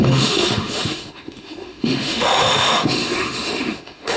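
Close mouth sounds of a man chewing a mouthful of meat and bread, with breathing through the nose, followed by a fork scraping the plate as he picks up another saucy piece of meat.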